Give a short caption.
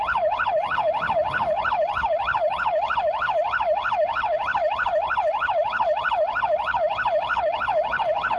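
Emergency vehicle siren sounding a fast, steady yelp.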